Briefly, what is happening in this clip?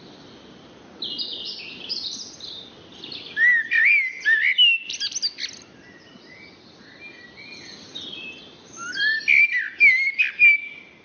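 Birds singing.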